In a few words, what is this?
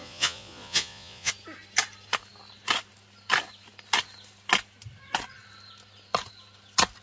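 knocking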